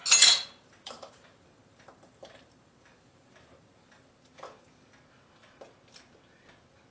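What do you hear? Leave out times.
Spoon clinking and scraping against a flour canister and measuring cup while flour is scooped and measured.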